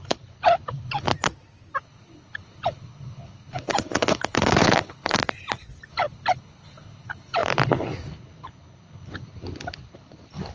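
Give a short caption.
Grey francolin pecking at dry, sandy ground: a scatter of short, sharp taps.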